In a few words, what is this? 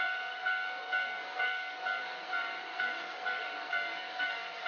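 level crossing bell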